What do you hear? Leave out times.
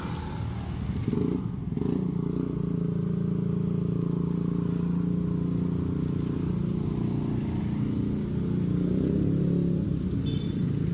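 Street traffic.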